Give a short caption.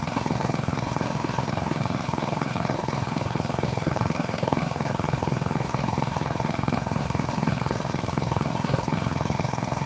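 Engine of a high-capacity water pump running steadily at a constant speed, pumping water out.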